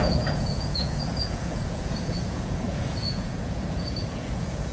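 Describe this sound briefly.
Freight train of open rock hopper cars rolling past: a steady rumble of wheels on rail, with short high-pitched wheel squeals on and off.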